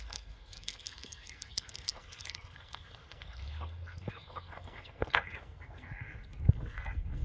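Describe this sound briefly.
A cast net being handled on the ground, its lead sinkers clicking and knocking.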